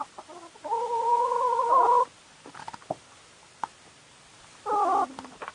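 Chickens calling: one drawn-out, steady-pitched hen call about a second in, and a shorter call near the end that drops in pitch as it finishes. Short clucks and soft ticks fall in between.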